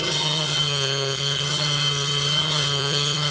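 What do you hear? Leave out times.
Gasoline power saw, a two-stroke firefighting saw, running at high revs, its pitch dipping and recovering repeatedly as it bites into the material being cut.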